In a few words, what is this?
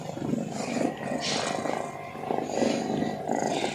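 cat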